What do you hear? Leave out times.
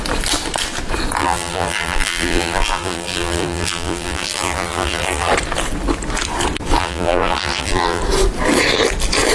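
Close-miked eating of cooked lobster: biting and chewing of the meat, with crackling and crunching as pieces of shell are broken apart by hand. Dense short clicks run throughout, with a few longer crunches.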